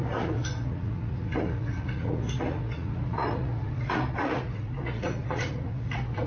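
Small metal clicks and taps from screws and an aluminium bracket being handled and set against an aluminium extrusion, about eight irregular clicks with the two loudest close together a little past the middle, over a steady low hum.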